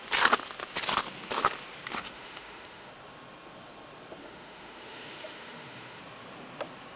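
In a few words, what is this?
footsteps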